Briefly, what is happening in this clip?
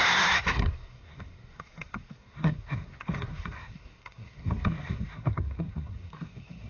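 Water slapping against the hull of a small flats boat, with irregular low thuds and knocks on the deck.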